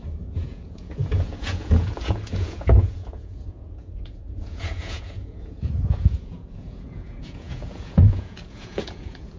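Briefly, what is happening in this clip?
Scattered knocks and clunks of campervan cupboard panels being handled and of footsteps in the small cabin.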